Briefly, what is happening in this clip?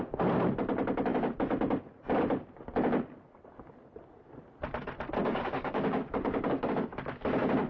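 Long bursts of automatic gunfire from an old film's soundtrack.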